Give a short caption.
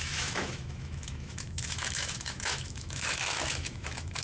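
Trading-card pack wrappers crinkling and tearing as packs are ripped open and handled, in irregular rustling bursts.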